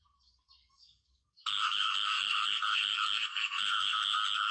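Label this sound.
frog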